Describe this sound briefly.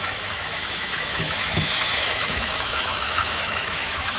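Battery-powered plastic toy trains running on plastic track, their small geared motors whirring and wheels rattling over the track joints.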